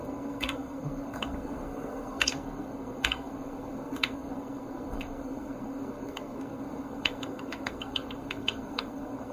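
Computer keyboard keys pressed one at a time, about once a second, then a quick run of presses about seven seconds in, as the BIOS menu selection steps down row by row. A faint steady low hum runs underneath.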